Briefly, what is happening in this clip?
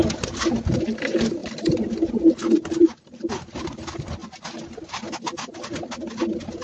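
Domestic pigeons cooing, with the rapid scratchy scraping of a broom sweeping dried droppings and grit across a concrete floor.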